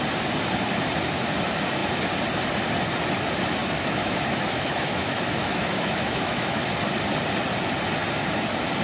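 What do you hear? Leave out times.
A waterfall close by: water pouring over a rock ledge into a pool, a steady, even rushing.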